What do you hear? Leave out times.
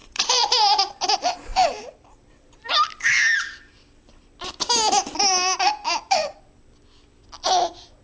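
Nearly eight-month-old baby laughing in about six separate bouts, each set off by short sharp spitting noises from an adult.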